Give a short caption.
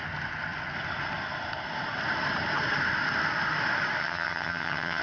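Steady rush of wind over the microphone of a camera carried by a skier running downhill, with the hiss of skis on snow.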